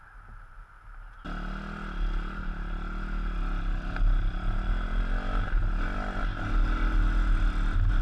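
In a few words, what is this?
motorcycle engine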